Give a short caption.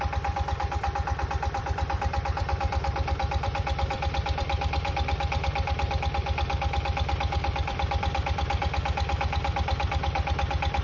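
Engines of a water-well drilling rig running steadily while drilling is under way, driving the drill and the pump that pushes muddy water out of the borehole. A fast, even chugging with a steady whine over it.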